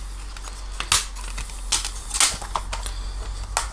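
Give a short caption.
Clear plastic Blu-ray cases being handled: about five sharp plastic clicks and snaps at uneven intervals as the cases are opened, closed and moved. A steady low hum runs underneath.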